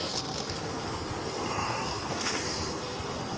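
Steady rush of flowing river water, with wind noise on the microphone.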